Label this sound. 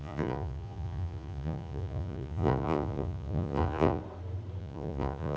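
spatula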